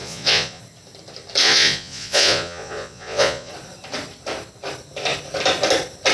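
Plastic wall switchboard being opened by hand: irregular clicks, knocks and short scrapes as the cover plate is worked loose and handled.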